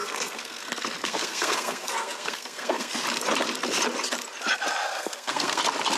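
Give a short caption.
Mountain bike riding down a dirt singletrack trail: knobby tyres running over dirt and leaves, with the bike rattling and clattering steadily over bumps.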